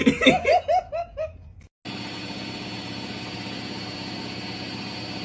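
A person laughing in a quick run of chuckles. About one and a half seconds in it cuts to the steady hum of a front-loading washing machine running with its drum turning.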